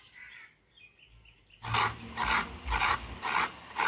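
Hand rubbing ground rice across a ridged stone grating slab, making rasping scrapes about twice a second that begin about two seconds in.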